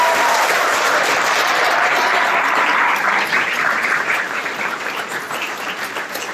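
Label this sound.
applause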